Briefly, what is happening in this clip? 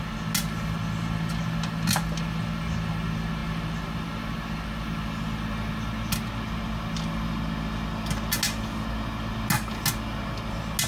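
Popcorn kernels popping in an electric stir-cooker under a clear plastic lid: scattered sharp pops, a few close together, over the cooker's steady running hum. Popping has only begun, with most kernels still unpopped.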